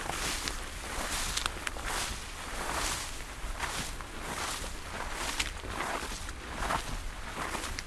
walk, Šturmovci, Slovenia - textures
walk through stiff and soft grasses